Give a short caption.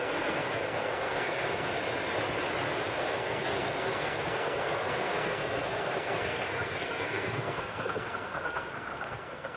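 ED4M electric multiple unit approaching and passing close by.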